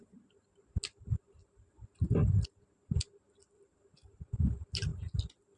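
Close-up eating sounds: chewing, with wet squishes and clicks of fingers mixing rice and chicken curry on a steel plate. They come in scattered short bursts, the loudest about two and a half seconds in.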